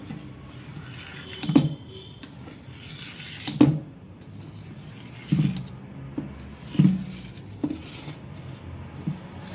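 A knife scoring a set slab of besan vadi in a steel plate, its blade knocking against the metal plate with each cut: about six short knocks spaced a second or two apart.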